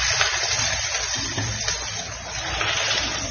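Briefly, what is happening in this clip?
Chopped onions sizzling in hot oil in a frying pan just after being tipped in, a steady crackling hiss that slowly dies down.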